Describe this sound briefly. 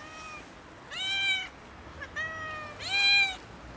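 Stray cats meowing over and over, asking for food.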